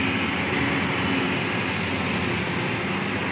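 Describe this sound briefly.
Steady mechanical din of cargo-loading machinery and vehicle engines running.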